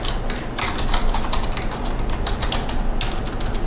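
Typing on a computer keyboard: quick, irregular key clicks, sparser for a stretch in the middle.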